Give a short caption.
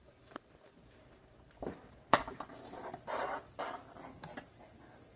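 Hot milk sloshing in a metal pot as white vinegar is poured in and stirred with a metal ladle to curdle it, in a few short bursts of liquid noise. There are sharp clinks of the ladle against the pot.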